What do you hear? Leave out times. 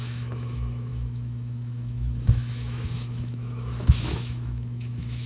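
Paintbrush stroking and dabbing thick paint on paper in soft swishes.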